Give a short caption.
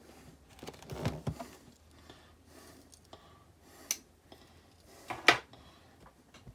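A cardboard box being cut and pried open by hand: a thin metal tool scraping along the sealed flaps, paperboard tearing and rubbing, with scattered clicks and taps as the box is handled.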